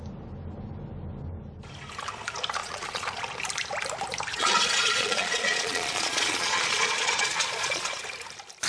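A urinal flushing: water rushes and swirls down the bowl. It starts suddenly about two seconds in, gets louder midway and dies away near the end. Before it comes the low rumble of a car driving, and at the very end a tap cuts in, running steadily.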